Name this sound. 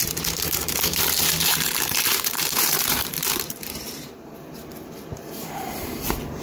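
foil wrapper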